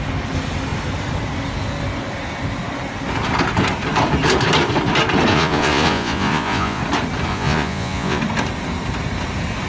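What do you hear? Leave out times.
Volvo EC350DL hydraulic excavator running steadily under working load while it digs.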